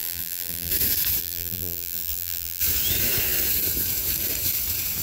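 Tall dry grass rustling as a flock of sheep pushes through it, a soft, steady hiss that slowly fades.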